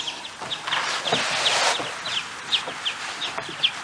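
Background chirping from a small animal: short, high, slightly falling chirps repeating about three times a second. There is a brief rustling hiss between about one and two seconds in.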